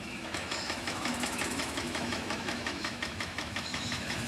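Passenger coaches of an intercity train rolling slowly along the platform. The wheels give a fast, even clicking over the rail, about five or six clicks a second, over a steady low hum.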